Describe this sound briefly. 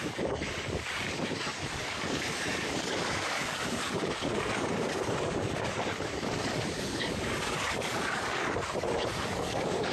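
Wind rushing over the microphone mixed with the hiss and scrape of skis sliding over snow on a downhill run, rising and falling in swells.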